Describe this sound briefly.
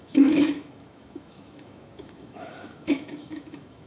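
Small glass-cylinder Stirling engine driving a two-blade propeller, running unevenly: its mechanism clatters in about seven short surges separated by quieter stretches.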